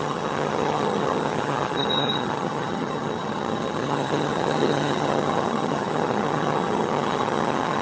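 Steady traffic and street noise with a low hum, and one short high beep from the fuel pump about one and a half seconds in.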